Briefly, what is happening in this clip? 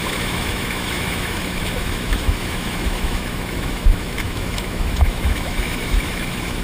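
Small waves washing and swirling around shoreline rocks.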